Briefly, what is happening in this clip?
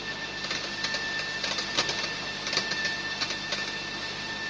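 Dried-chili color sorter running: a steady machine hum with two high, steady whistling tones.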